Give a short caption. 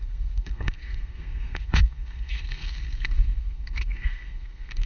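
Ice axe and boots working on snow-covered rock: scattered scrapes, crunches and knocks.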